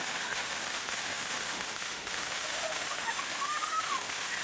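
Ground fireworks fountain spraying sparks: a steady, dense crackling hiss with no single loud bang.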